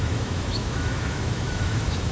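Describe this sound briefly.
Trackside outdoor ambience: scattered short bird calls, with crow-like caws, over a steady low rumble.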